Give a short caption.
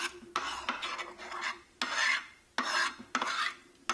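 Metal spoon stirring a runny flour batter in a ceramic plate, scraping and clinking against the plate in quick strokes.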